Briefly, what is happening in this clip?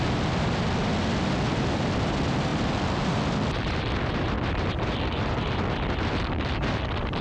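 Wind rushing over the microphone of a riding motorcycle, with the engine running underneath.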